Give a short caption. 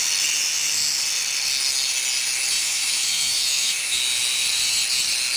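Angle grinder grinding metal.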